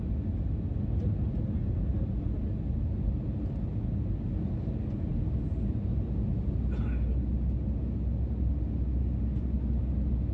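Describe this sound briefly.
Airbus A320neo cabin noise heard from a window seat on approach: a steady low drone of engines and airflow.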